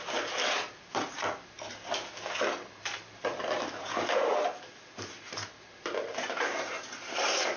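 Cardboard box being opened and handled, with its contents slid out: a series of irregular scrapes and rubs of card, with paper rustling, the loudest a little past halfway.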